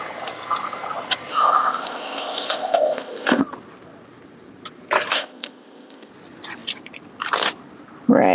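Heat gun running on low heat, then switched off about two and a half seconds in with a click and a falling whine as its fan slows, followed by a knock as it is set down. Scattered light clicks of handling follow, and a brief loud noise near the end.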